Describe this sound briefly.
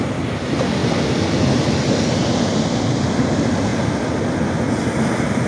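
Ocean surf breaking and washing up onto a sandy beach.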